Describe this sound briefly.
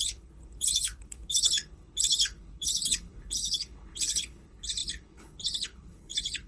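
Budgerigar chick begging while an adult feeds it.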